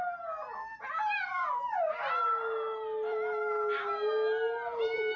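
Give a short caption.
Several husky puppies howling together.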